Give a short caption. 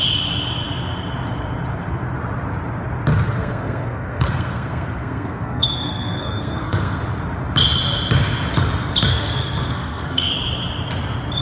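A basketball bouncing on a hardwood gym floor at irregular intervals, dribbled, passed and caught, with short high-pitched rubber sneaker squeaks on the floor as the players cut and stop. It echoes in the large gym.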